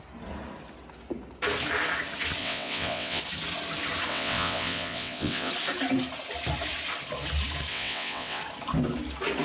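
Water running from a hose into a nearly empty stainless-steel tank, starting suddenly about a second in and pouring steadily, with a few knocks near the end.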